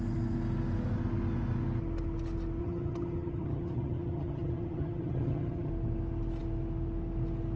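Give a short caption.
ASV RT-40 compact track loader running steadily, heard from the operator's seat, with a few short clanks along the way.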